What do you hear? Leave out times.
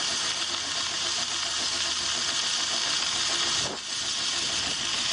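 A locomotive on the move, heard close to its cab.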